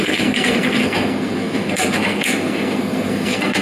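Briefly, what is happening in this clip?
Hand screwdriver driving a screw into the steel frame of a PC case, giving a fast, irregular run of small clicks and scrapes.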